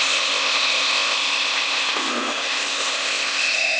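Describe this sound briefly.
Akaido cordless brushless angle grinder driving a chainsaw attachment, starting abruptly and sawing into a log, its high whine wavering in pitch as the chain bites into the wood.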